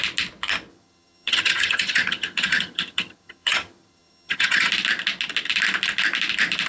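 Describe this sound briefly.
Rapid typing on an Owlab Jelly Epoch custom mechanical keyboard fitted with "Black Popcorn" frankenswitches (Hyperglide black bottom housing, Kailh black stem, Alpaca top) on an FR4 plate, under GMK Maestro ABS keycaps.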